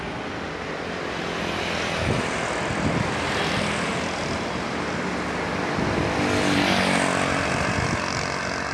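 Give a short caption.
Roadside traffic passing on a highway.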